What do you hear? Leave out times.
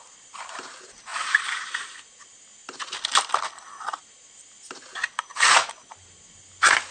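Handling clicks and knocks on a gas torch and canister.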